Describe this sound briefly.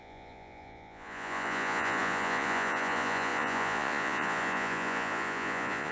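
Steady outdoor hiss.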